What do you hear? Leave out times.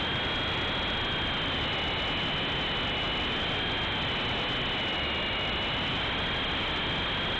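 Electric motors and coaxial rotors of an E-sky Big Lama RC helicopter in flight, heard from a camera riding on it.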